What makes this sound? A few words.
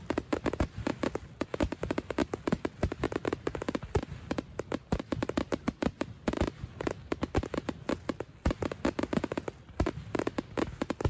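fireworks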